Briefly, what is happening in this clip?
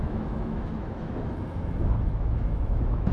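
A car driving along a road.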